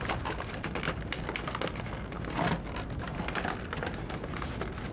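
Cardboard toy box and its plastic packaging being handled and pulled apart by hand: an irregular run of crinkling and crackling with sharp clicks, thickest near the middle.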